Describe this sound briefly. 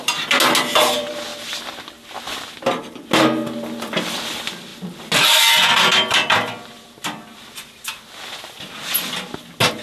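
Metal clanks and scrapes from a small sheet-metal wood stove being handled, its door and stove-top lid set in place, each strike ringing briefly.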